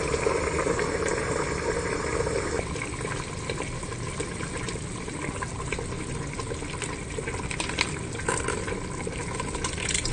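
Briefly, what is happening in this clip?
Ribs boiling in a pot of water: a steady bubbling hiss.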